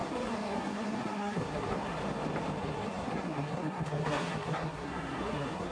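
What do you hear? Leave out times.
Cabin noise of an Avro RJ100 rolling along the runway: its Honeywell LF507 turbofans whine faintly over a steady rush of air and wheel rumble.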